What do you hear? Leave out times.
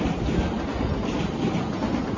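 Passing trains.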